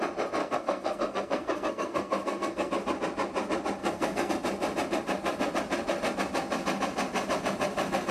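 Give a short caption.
GWR Manor class 4-6-0 steam locomotive No. 7820 working a train, its exhaust beating in a steady rhythm. The beats grow steadily louder as the locomotive comes closer.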